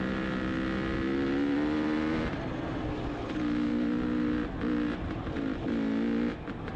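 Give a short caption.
Dirt bike engine running as it rides along a rough trail, the pitch rising and falling as the throttle opens and closes.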